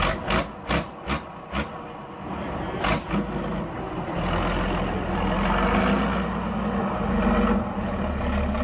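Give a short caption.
Six-wheeled trial truck's diesel engine running at low revs as it crawls through rough ground.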